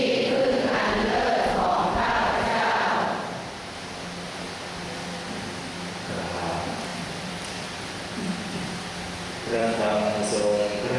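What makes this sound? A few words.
chanting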